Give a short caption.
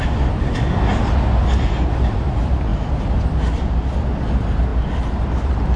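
Outdoor city background noise: a steady low rumble with a haze of hiss and faint scattered ticks, typical of passing traffic and wind at street level.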